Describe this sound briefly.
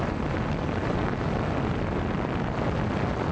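Small multirotor camera drone's motors and propellers running steadily and loudly, with wind noise on its microphone from the propeller wash.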